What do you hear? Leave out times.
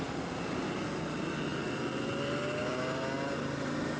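Onboard sound of a motorcycle riding in a pack on a race track: its engine runs under a heavy rush of wind on the helmet camera.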